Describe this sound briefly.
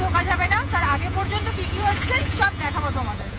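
Auto-rickshaw engine running under way, a steady low drone heard from inside the open cabin.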